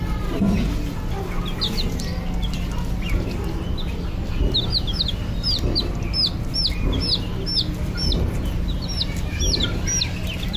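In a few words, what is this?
chick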